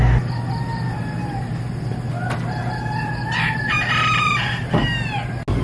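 Rooster crowing, the loudest crow about four seconds in, with fainter calls around it. A steady low hum cuts off just after the start.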